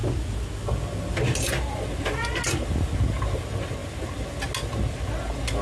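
AEG Lavamat front-loading washing machine with an inverter motor, drum turning slowly through the wash and barely audible: a faint low hum with a few light ticks and taps and a short squeak just after two seconds.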